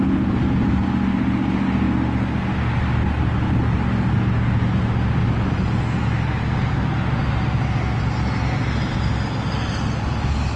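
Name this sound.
traffic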